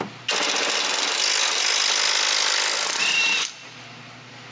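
Impact gun hammering a bolt loose through a socket and extension in one burst of about three seconds, starting about half a second in and ending with a short whine. A low steady hum runs under it before and after.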